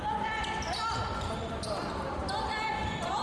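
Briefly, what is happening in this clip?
Basketball game in a large, echoing sports hall: a basketball bouncing on the hardwood court, sneakers squeaking on the floor, and players calling out to one another.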